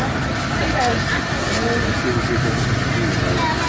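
Busy street-market background: a steady low rumble with scattered voices over it.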